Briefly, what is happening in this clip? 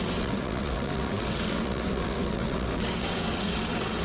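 Big homemade disc sander running steadily, with an oak block being sanded against its abrasive disc.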